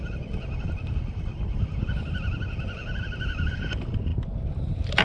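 Spinning reel being cranked, its gears giving a faint wavering whine, over a steady low rumble of wind on the microphone.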